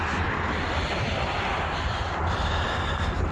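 Steady vehicle noise: a continuous low engine rumble under a broad wash of traffic sound, with no distinct event.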